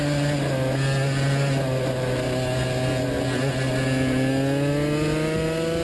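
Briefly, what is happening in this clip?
Racing kart engine heard onboard at race pace, its pitch climbing steadily along the straights and dropping quickly for the corners, several times over.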